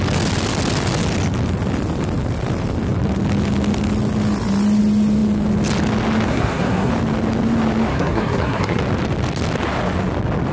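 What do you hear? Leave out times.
Yamaha YXZ1000 side-by-side's three-cylinder engine at high revs under hard acceleration.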